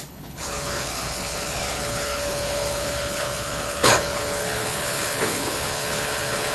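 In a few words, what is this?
hair clippers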